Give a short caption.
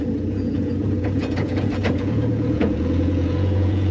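Heavy diesel engine idling steadily, heard from inside a truck cab.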